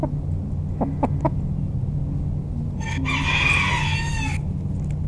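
A Golden Buff Cochin rooster crows once, a single call of about a second and a half, starting about three seconds in. A few short clucks from the flock come earlier.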